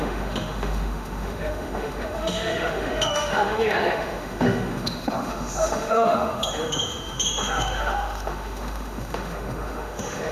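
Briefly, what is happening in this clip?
Voices echoing in an indoor sports hall.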